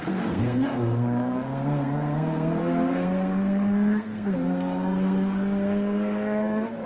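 Peugeot 106 rally car's engine passing close, then accelerating hard away. Its pitch climbs and drops sharply at two upshifts, about four and six and a half seconds in, then holds steady.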